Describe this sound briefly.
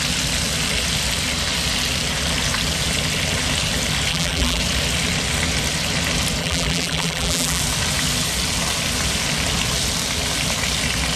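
Chicken wings sizzling as they pan-fry in oil in a stainless steel wok, a steady frying hiss while they cook to golden. A steady low hum runs underneath.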